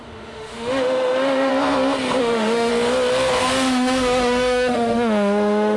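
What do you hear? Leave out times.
Small rally car engines revving hard at high, near-steady revs as the cars pass.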